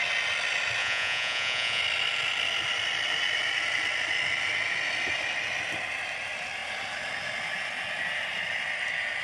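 OO gauge model train running past, a Hornby Class 67 diesel locomotive hauling container flat wagons. Its motor and wheels on the track make a steady mechanical whir and light clatter.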